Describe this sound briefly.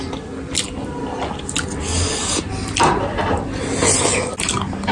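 Close-miked eating sounds.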